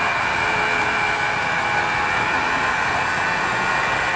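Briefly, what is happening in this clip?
Roco model DB class 110 electric locomotive running on its track with a train of coaches: a steady whirring of its small electric motor and wheels on the rails, with a constant high whine.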